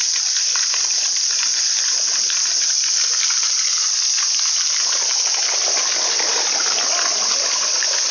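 Koi splashing and slurping at the surface of a pond as they crowd the edge, the small splashes growing busier from about halfway through, over a steady high hiss.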